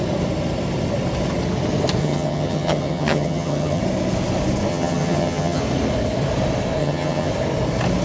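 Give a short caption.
JCB 540-140 Loadall telehandler's diesel engine running steadily, heard from the cab.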